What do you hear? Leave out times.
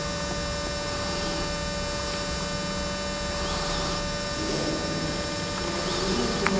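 Steady electrical hum over faint background murmur of voices.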